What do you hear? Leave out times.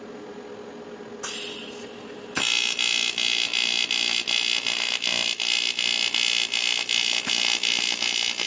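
TIG welding arc on aluminium.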